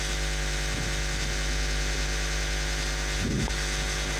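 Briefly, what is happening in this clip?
Steady low electrical hum, with a few soft low bumps and two faint clicks of handling.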